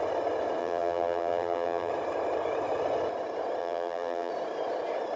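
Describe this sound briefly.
Remote-control dump truck running with a steady mechanical drone and rattle as its hydraulic ram tips the gravel-laden bed.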